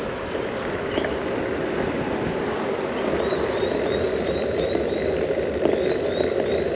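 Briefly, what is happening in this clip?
Steady rumble of a bicycle rolling on asphalt, with wind on the handlebar-mounted GoPro's fur-covered microphone.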